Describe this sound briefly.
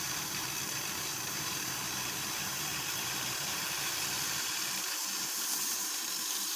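Oxy-fuel cutting torch on a CNC cutting machine giving a steady, loud hiss as it flame-cuts 20 mm mild steel plate.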